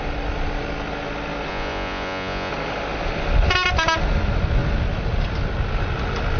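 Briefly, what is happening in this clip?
New Holland TD100D diesel tractor running under load as it pulls a rotary tiller through dry, cloddy soil.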